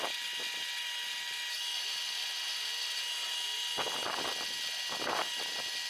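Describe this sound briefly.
Benchtop drill press spinning a wire wheel while a cast metal part is pressed against it to brush it clean: a steady high whine and hiss from the motor and bristles, broken by many short scraping ticks where the part meets the wheel.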